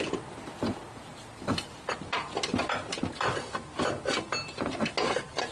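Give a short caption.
Metal alternator housing knocking and scraping against the engine and its mounting bracket as it is worked down into place by hand.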